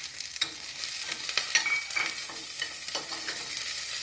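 Chopped onion sizzling in a little hot oil with mustard and cumin seeds in a stainless steel pan, with a steady hiss and scattered clicks and scrapes as a spatula stirs it against the steel.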